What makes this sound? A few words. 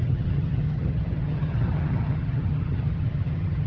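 jet engine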